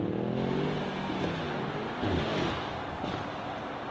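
Engines of slowly approaching cars, a Ram pickup in front and a Mercedes-AMG E63 S behind it. The engine note falls in pitch over the first second or so, then swings up and back down about two seconds in.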